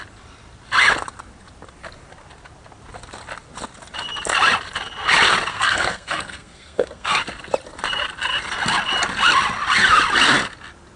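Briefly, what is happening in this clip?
Electric RC rock racer (Axial Yeti) driven in short spurts of throttle, its motor and gears giving a thin high whine, with tyres scraping and crunching over wooden timbers and dry leaves.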